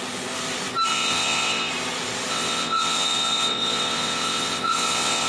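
Wide-format dye-sublimation inkjet printer running a print job: a steady mechanical hum with the print-head carriage sweeping back and forth. Each pass begins with a sharp peak and a short high tone, about every two seconds, three times.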